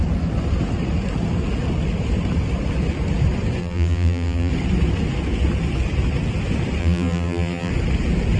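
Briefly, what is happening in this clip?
Steady outdoor street ambience: a constant low rumble with an even hiss over it and no distinct events.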